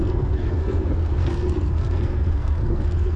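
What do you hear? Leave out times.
Wind rumbling steadily on the microphone of a racing bicycle at speed, with frequent clicks and rattles from the bike over rough ground.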